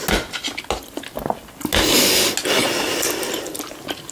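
Close-up mouth sounds of eating Kyoho grape jelly balls: two sharp wet clicks, about a quarter second in and near two seconds, then soft wet chewing of the jelly with small smacks.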